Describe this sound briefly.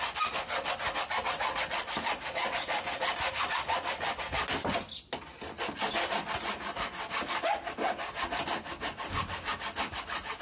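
Hacksaw sawing back and forth in rapid, even strokes in the gap between a wooden pallet board and its block, cutting through the nails that hold them together.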